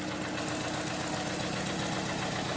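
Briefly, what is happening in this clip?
Lycoming IO-360-A1A four-cylinder aircraft engine on a Van's RV-7A, running steadily on the ground with its propeller turning during an engine ground test.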